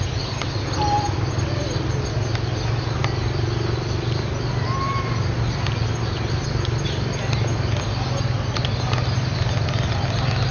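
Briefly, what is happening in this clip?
Outdoor ambience: a steady low rumble, with three short, faint chirps spaced through it.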